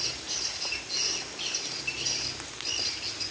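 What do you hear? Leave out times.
Birds and insects chirping: high, broken chirps that come and go.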